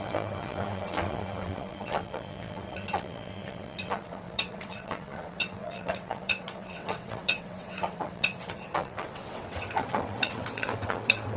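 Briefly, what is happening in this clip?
LG direct-drive front-loading washing machines running a wash, drums turning the laundry.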